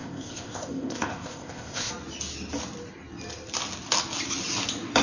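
Plastic cling film crinkling and rustling as it is stretched and smoothed over a glass bowl, with light knocks from the bowl, then cut from the roll with scissors; a sharp stroke near the end is the loudest sound.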